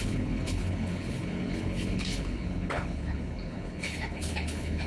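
A few light clicks and taps, the sharpest about three seconds in, over a steady low hum.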